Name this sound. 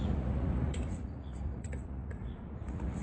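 dishes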